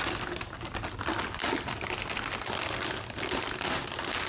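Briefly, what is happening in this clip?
Plastic bag crinkling and rustling as it is handled and pulled off a turbo kit's up pipe.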